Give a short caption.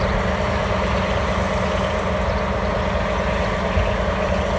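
Diesel locomotive engine running steadily as the locomotive moves slowly along the track.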